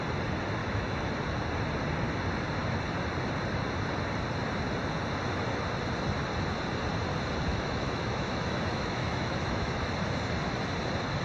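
Steady, even rush of a shallow mountain stream running fast over rocks.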